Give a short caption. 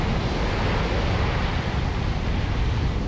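Wind blowing on the microphone over breaking surf, a steady noise with a heavy low rumble.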